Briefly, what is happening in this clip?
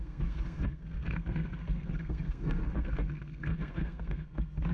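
Kiteboard planing over choppy water: a steady, rumbling rush of water and spray against the board, with wind buffeting the board-mounted action camera.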